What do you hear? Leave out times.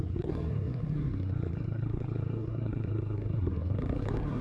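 Yamaha WR155R dirt bike's single-cylinder engine running at low speed through a shallow rocky river, with stones clattering and water splashing.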